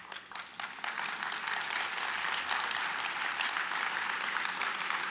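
Audience applauding: a few scattered claps at first, building within about a second into steady applause that holds to the end.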